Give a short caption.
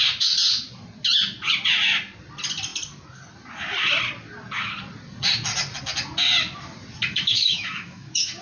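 Long-tailed shrike (cendet) giving a run of short, harsh, scratchy calls, about twenty of them at uneven intervals.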